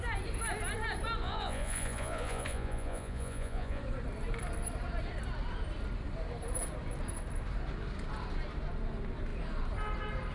Yangpu Park, Shanghai - Markets
Bazaar at the park entrance plaza, Cries sell vegetables, Traffic Sound, Binaural recording, Zoom H6+ Soundman OKM II
26 November, ~11:00